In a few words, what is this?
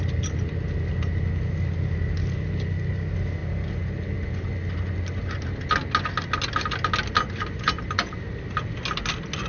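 engine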